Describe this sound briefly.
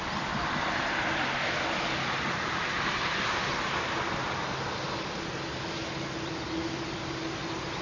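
Boeing 747-8F's four GEnx-2B jet engines at taxi idle as the freighter rolls past: a steady jet hiss over a constant low hum.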